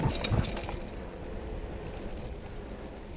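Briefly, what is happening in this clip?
Mountain bike ridden fast over a dirt trail: tyres rolling on dirt and the bike rattling, with wind rumbling on the microphone.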